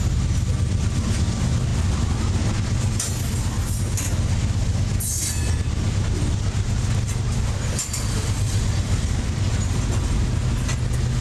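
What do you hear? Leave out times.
Covered hopper cars of a CSX corn train rolling past close by: a steady low rumble of wheels on rail, with scattered sharp clicks as the wheels cross rail joints.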